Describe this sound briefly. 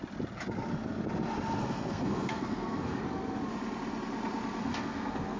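JCB backhoe loader's diesel engine running steadily, with a whine that shifts in pitch as the hydraulics swing the backhoe arm.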